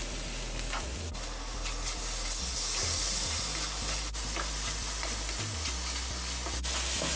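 A spatula stirring dry grated coconut with sugar and spices around a nonstick wok on the heat: a steady scraping rustle, with a few sharp clicks of the spatula against the pan.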